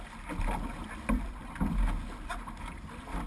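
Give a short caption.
Six-person outrigger canoe under way: paddles dipping and pulling through the water and water washing against the hull, over a low rumble of wind and water on the microphone, with irregular louder splashes.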